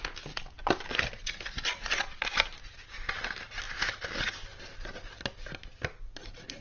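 A cardstock pillow box being handled and folded: irregular scratchy rubbing and rustling of card paper, with many small clicks and taps.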